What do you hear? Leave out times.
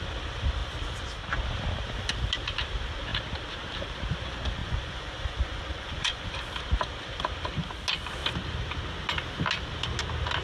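Steel saw chain links clinking and rattling as a new chain is handled and fitted around a Stihl chainsaw's bar, with scattered sharp metal clicks.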